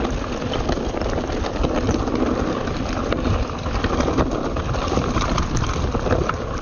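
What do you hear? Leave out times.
Mountain bike rolling fast down a loose, rocky dirt trail: tyres crunching over stones and the bike rattling and knocking over the bumps, with wind noise on the action-camera microphone.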